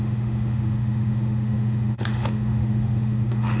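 Steady low electrical hum of a machine running, with two faint clicks just after two seconds in.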